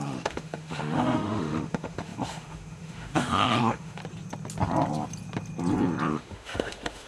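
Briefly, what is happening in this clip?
Dogs growling in play.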